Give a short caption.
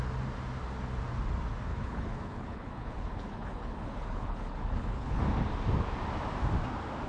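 Road traffic.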